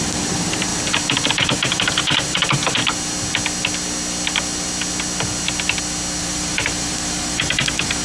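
Typing on a keyboard: quick runs of key clicks about a second in, then scattered single keystrokes and a short burst near the end, over a faint steady hum.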